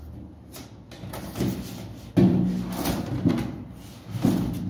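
Large sheets of white cardboard and pink paper being handled and shifted on a wooden floor: rustling and scraping, with a sudden loud slap of card about halfway through and a few smaller knocks after it.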